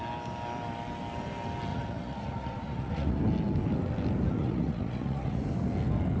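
Radio-controlled model airplane's motor and propeller droning overhead, the pitch sinking slightly as it passes. About two and a half seconds in, a louder rough low rumble rises and covers it.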